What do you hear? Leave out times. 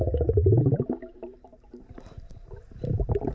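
Water sloshing, splashing and gurgling around a camera held at the surface of choppy water, dipping in and out.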